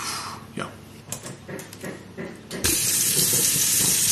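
A few light clicks and knocks, then about three seconds in a burger patty starts sizzling in a hot frying pan on a gas burner, a steady hiss.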